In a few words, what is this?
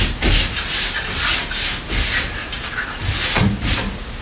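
paintbrush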